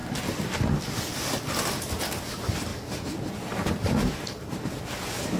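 Cardboard rustling and scraping as a hand works the flaps of a corrugated shipping box open and reaches inside, with two dull knocks, about a second in and about four seconds in.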